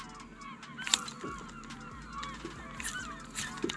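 A distant flock of birds calling: many short, overlapping honking calls, faint and continuous, with a few light clicks.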